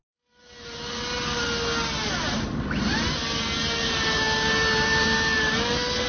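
Electric chainsaw spinning up and cutting through a fallen tree trunk, a steady high-pitched whine with a brief dip about two and a half seconds in.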